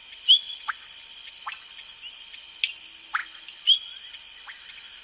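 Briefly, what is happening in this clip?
Night chorus of insects and frogs: a steady high trill of crickets with many short chirps and sharp descending peeps scattered through it.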